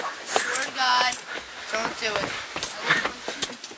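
Indistinct voices with short vocal sounds, mixed with a few clicks and knocks.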